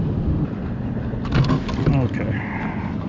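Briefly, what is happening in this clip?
Steady low rumble of wind and water around a fishing kayak.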